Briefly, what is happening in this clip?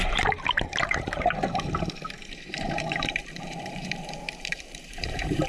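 Sea water sloshing and gurgling close up in the surf, with several sudden louder surges as waves wash through.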